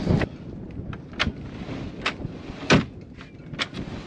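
A wooden cabin door being handled by hand, giving about half a dozen light knocks and clicks, the loudest about three seconds in. The door is being tested to see whether it still closes after being forced.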